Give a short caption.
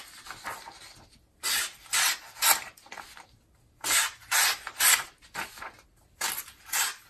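Victorinox Tinker pocket knife blade slicing through a sheet of printer paper.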